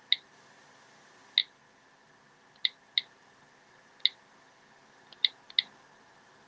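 iPhone keyboard clicks, one short click for each key tapped or flicked on the Japanese ten-key keypad. There are about eight clicks at uneven intervals, two of them in quick pairs, over near-silent room tone.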